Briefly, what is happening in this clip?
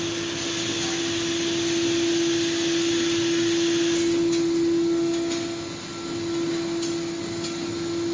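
Pillow packing machine running steadily while it wraps dishwasher tablets in water-soluble PVA film: a steady one-pitch hum over a hiss, with faint clicks from the mechanism. The hiss swells and drops several times.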